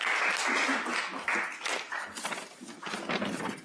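Audience applause tapering off, the claps thinning to a few scattered ones and fading away over the first couple of seconds.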